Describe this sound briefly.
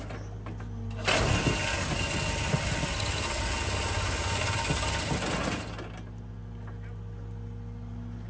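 Excavator running hard with hydraulic load and rattling from its attachment and hanging chain.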